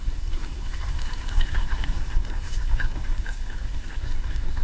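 Hot red liquid pouring out of a perforated metal infuser basket and splashing into a glass jar as it fills, over a steady low rumble.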